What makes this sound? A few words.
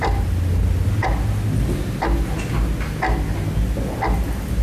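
clock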